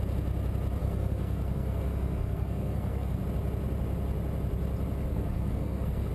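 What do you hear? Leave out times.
Semi truck's diesel engine and road noise heard from inside the cab while driving on the highway.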